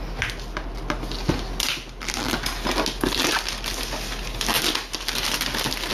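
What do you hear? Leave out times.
Clear plastic shrink-wrap being cut and peeled off a cardboard product box.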